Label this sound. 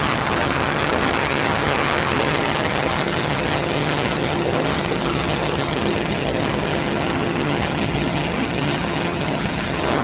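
wind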